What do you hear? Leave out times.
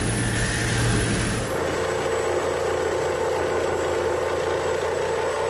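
Corded handheld electric tool running steadily with a high motor whine.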